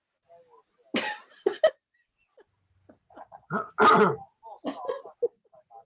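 A short cough about a second in, then a person laughing for a second or two, heard over a video call.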